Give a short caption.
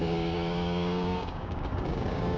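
Motorcycle engine running as the bike is ridden.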